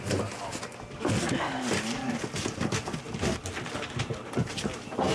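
Puppies tussling on a newspaper-covered floor: paper rustling and crinkling, with a few short puppy vocalizations.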